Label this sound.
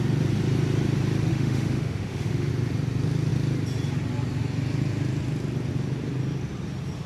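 engine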